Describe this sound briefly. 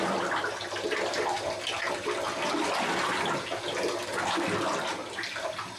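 Water splashing and sloshing in a bathtub as two ducklings swim and bathe.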